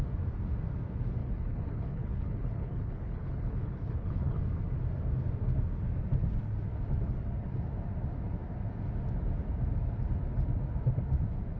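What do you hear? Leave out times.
Steady road noise inside a car cruising at highway speed: tyre rumble and engine hum, heavy in the low end.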